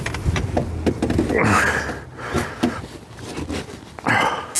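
Knocks, clunks and scrapes of a van's alternator being worked by hand out of a cramped engine bay, metal and plastic bumping against brackets and pipes, with two louder rasping scrapes about a second and a half and four seconds in.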